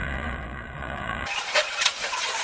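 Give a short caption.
Scrubbing inside an empty refrigerator: repeated rubbing and scraping strokes of a cloth on the plastic shelves and walls.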